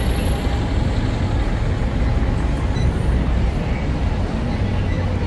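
Steady low rumble of heavy street traffic, with a short burst of hiss near the end.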